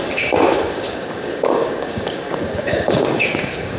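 Tennis ball being hit with rackets and bouncing on an indoor hard court during a rally: three sharp knocks a second or so apart, heard faintly over low crowd-hall ambience.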